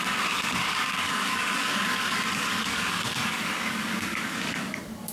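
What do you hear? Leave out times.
TRIX model of the ČD class 380 (Škoda 109E) electric locomotive running on track at speed step 24.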